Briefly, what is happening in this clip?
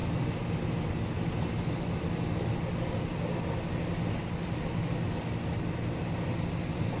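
A Mercedes-Benz Unimog snowplough truck heard from inside its cab while driving: a steady diesel engine drone, with road and snow noise from the front plough pushing snow.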